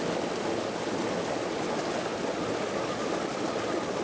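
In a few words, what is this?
waterfall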